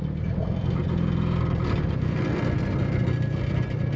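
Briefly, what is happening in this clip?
A small boat's motor running steadily: a low, even hum.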